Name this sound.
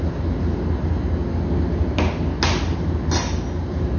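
kitchen utensils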